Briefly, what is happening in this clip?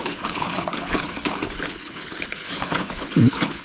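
Element RC Enduro Trail Walker crawler's small electric motor and geartrain whining in bursts as it climbs over rocks.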